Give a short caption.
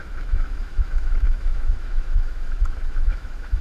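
Mountain bike rolling fast down a gravel track, heard on the rider's camera: wind buffeting the microphone with a heavy, uneven rumble, tyre noise on the gravel, a steady high buzz and scattered clicks and rattles from the bike over bumps.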